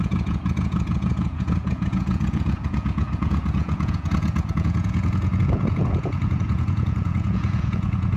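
Caterpillar Twenty-Two crawler tractor's four-cylinder gasoline engine running loud and steady as the tractor works the scraper, with rapid, even firing pulses.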